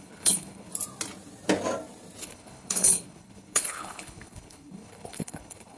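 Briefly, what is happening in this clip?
Metal spatula scraping and clinking against a metal kadai while stirring chicken gravy: a string of separate scrapes and knocks.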